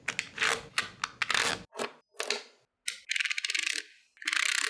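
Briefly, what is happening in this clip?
Small magnetic metal balls clicking and clattering as they snap together and are pushed and slid along with a plastic card: a fast, uneven run of sharp clicks and short rattles.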